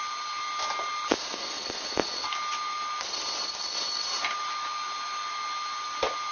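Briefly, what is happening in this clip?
Arc welding on steel.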